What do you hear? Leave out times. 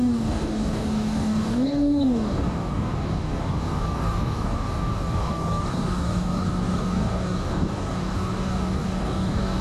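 A radio-controlled model airplane's motor and propeller droning steadily in flight, heard from on board with wind rushing past.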